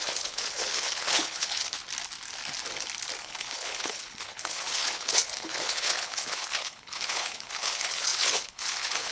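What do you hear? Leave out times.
Thin clear plastic bag crinkling and crackling as hands squeeze and open it, with several sharp snaps of the plastic.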